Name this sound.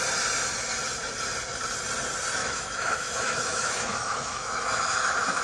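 torch flame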